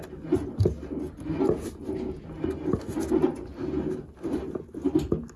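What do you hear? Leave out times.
Irregular knocks, rubbing and scuffing as a washing machine's rubber dispenser hose is worked off its plastic outlet by gloved hands.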